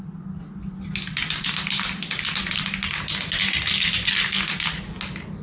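Aerosol spray-paint can being shaken, its mixing ball rattling rapidly for about four seconds, then two short rattles near the end. A low steady hum runs underneath.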